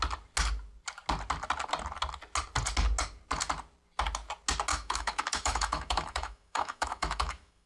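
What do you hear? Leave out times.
Typing on a computer keyboard: quick runs of key clicks broken by short pauses.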